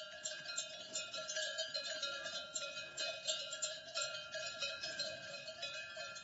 SBG, Ctra. Farreres - Anochecer
Escena a la caída del sol un dia cualquiera de verano junto a la Carretera de les Farreres.